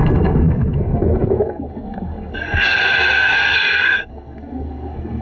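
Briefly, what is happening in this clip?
A scuba diver breathing underwater through a regulator: several breaths, each with a hissing, whistling draw through the regulator and a rumbling, gurgling surge of exhaled bubbles, with quieter stretches between.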